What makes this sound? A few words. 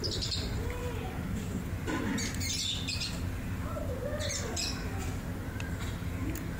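bird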